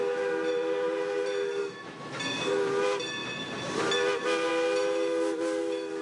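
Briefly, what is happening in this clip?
New Hope & Ivyland No. 40 steam locomotive's chime whistle blowing the grade-crossing signal.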